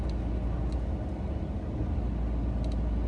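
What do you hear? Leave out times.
Cabin sound of a 2011 New Flyer C40LF CNG city bus under way: its natural-gas engine and road noise make a steady, loud low rumble, with a few short clicks scattered through.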